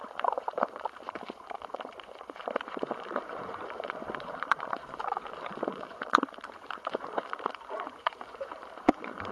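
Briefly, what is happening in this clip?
Underwater coral-reef ambience: a steady watery wash with a constant irregular crackle of small clicks and pops.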